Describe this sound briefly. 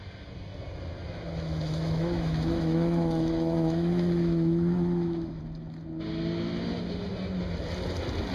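Small 1400cc-class rally cars driven hard along a gravel forest stage: engine notes climbing and dropping through gear changes as each car goes by, over the noise of tyres on loose gravel.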